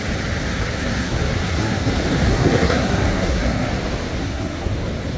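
Atlantic surf breaking and washing up the beach, with wind buffeting the phone's microphone; the wash swells to its loudest about two and a half seconds in. The sound drops out completely for a split second right at the start.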